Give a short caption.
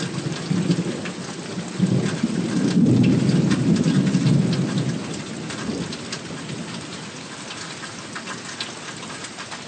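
Steady rain with rolling thunder from a thunderstorm.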